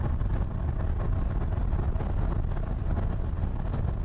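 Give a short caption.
Gillig transit bus cruising at freeway speed, heard from inside the cabin: a steady, loud low drone of engine and road noise with faint steady tones above it.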